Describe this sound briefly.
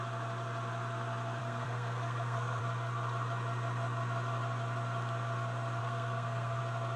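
Electric motor of a workshop machine tool running with a steady hum while small metal parts are machined.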